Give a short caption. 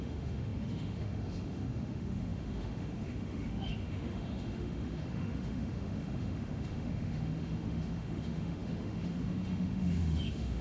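Steady outdoor background rumble of distant city traffic.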